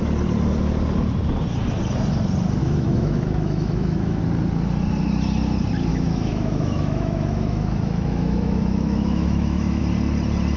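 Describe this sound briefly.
Onboard sound of a racing kart's engine running hard, its pitch dropping and climbing again several times as the driver lifts for corners and gets back on the throttle.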